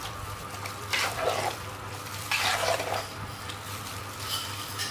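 Raw chicken pieces sliding wetly from a steel bowl into a pot of curry paste and being stirred in with a metal ladle: wet squelching and sloshing in two main bursts, about one and two and a half seconds in, with a fainter one near the end. A steady low hum runs underneath.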